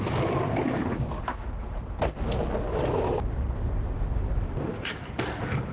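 Skateboard wheels rolling on a concrete sidewalk, with several sharp clacks of the board hitting the ground; the loudest comes a little over one and a half seconds in.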